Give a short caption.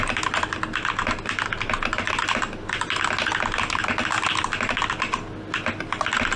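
Continuous fast typing on a Royal Kludge RKG68 mechanical keyboard fitted with Gateron Milky Yellow linear switches: a dense run of keystrokes, broken by a handful of brief pauses.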